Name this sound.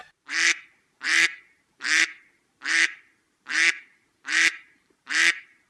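duck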